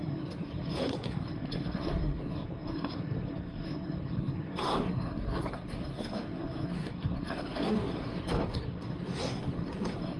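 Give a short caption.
Nylon tactical backpack being handled: fabric rustling and straps and buckles knocking.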